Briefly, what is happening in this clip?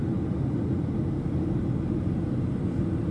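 Steady low rumble of a jet airliner's engines and rushing air, heard inside the passenger cabin.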